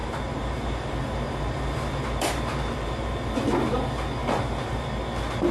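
A few light clicks and knocks of people eating by hand from a shared foil tray, over a steady low hum.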